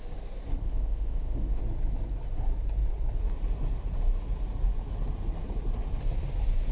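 Inside the cab of a Mitsubishi Canter HDL diesel truck: a heavy, uneven low rumble from the engine and the truck jolting over a rough, potholed road in heavy rain. It gets louder about half a second in.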